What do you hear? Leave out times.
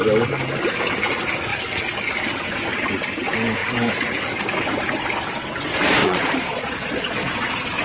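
Small creek's water trickling and running steadily.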